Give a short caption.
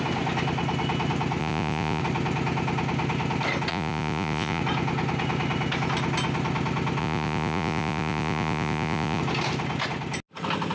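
Concrete pole moulding machine running: a steady low hum under a dense, fast metallic rattle from the steel mould and its wheels.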